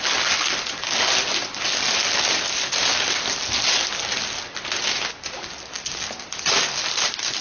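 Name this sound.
plastic bag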